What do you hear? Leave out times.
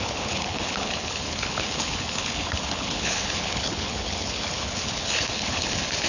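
Pork sizzling over charcoal on a kettle grill: a steady hiss with scattered sharp crackles.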